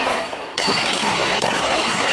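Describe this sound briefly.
Pistol shots fired in quick succession at a steel plate rack.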